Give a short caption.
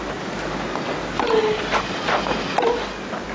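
Tennis rally on a hardcourt.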